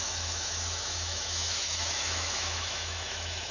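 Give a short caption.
Soy sauce, sugar and vinegar marinade sizzling as it is poured into a hot frying pan of sliced leeks.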